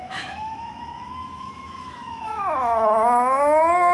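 Small poodle howling in long drawn-out notes: a quiet slowly rising note, then a dip about two and a half seconds in and a louder, held howl at the end.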